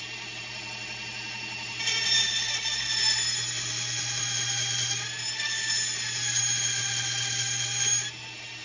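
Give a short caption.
Mini bandsaw running with a steady whine as its blade saws into silverware handles, rough-cutting the pegs.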